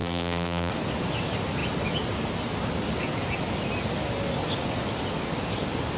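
Steady rushing water of a koi pond, with faint short bird chirps scattered through it.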